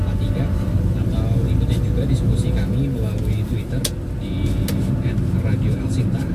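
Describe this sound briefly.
Steady low road and engine rumble of a car being driven, heard from inside the cabin, with talk radio playing under it.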